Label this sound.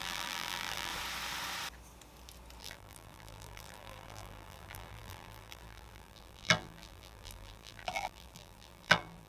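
spoon and dishes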